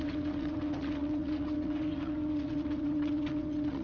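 Rear-loader garbage truck's hydraulic packer blade compacting wooden furniture boards in the hopper: a steady whine from the hydraulics under load, with the wood cracking and snapping.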